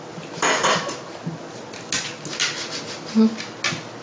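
Glass wine bottle knocking and clinking against a hardwood floor as a dog paws and noses it. A handful of sharp knocks, the two loudest close together just over half a second in, more about two seconds in and near the end.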